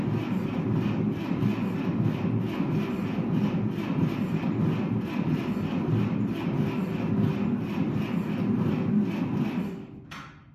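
Ferguson TO-30 tractor engine turning over on its starter, with ether in the intake, in an even pulsing rhythm for about ten seconds without catching, then the starter lets off. The owner judges that it is not spinning over fast enough to fire.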